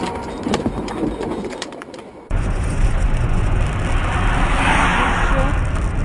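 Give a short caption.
Car road and engine noise heard from inside a moving vehicle.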